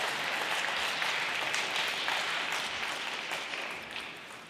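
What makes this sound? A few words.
audience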